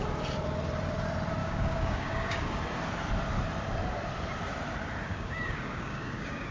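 Road traffic going by: a steady rumble of passing vehicles.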